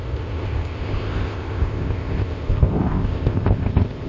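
Wind rushing over a riding action camera's microphone on a moving scooter: a loud, steady low rumble with gusty buffeting. A faint steady hum sits underneath for the first couple of seconds.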